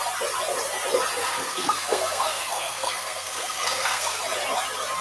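Handheld shower spraying water over a dog being washed, a steady hiss with scattered short squeaks.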